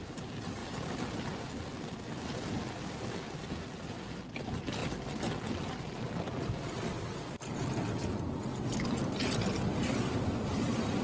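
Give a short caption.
Heavy rain from a supercell downpour pelting the car's windshield and body, heard from inside the car as a dense, steady rush of noise.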